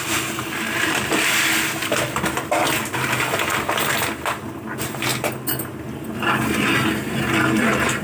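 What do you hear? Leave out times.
Sugar tipped into a large metal pot of thick, simmering kheer and stirred in with a metal spoon: a steady low hiss.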